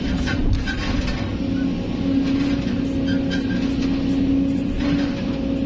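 Kobelco SK200 excavator's diesel engine running steadily under load with a hydraulic whine, heard from inside the cab as the arm swings and the bucket digs into sand, with scattered clunks.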